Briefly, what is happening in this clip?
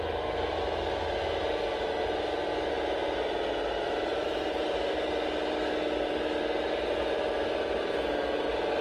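Radio-controlled scale construction machinery running: a steady whine of several tones from a model tracked loader's drive motors and hydraulics.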